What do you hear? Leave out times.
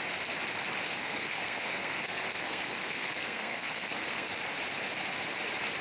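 Heavy rain falling steadily: a dense, even hiss of rain with no lulls.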